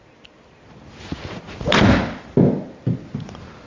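A slow golf swing with a hybrid club: the club swishes through and strikes the ball sharply off the hitting mat about two seconds in. Two duller thuds follow.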